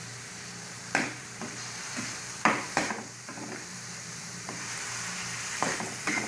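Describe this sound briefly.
Food frying in hot oil in a frying pan, a steady sizzle, with a metal slotted spatula clicking and scraping against the pan as it is stirred.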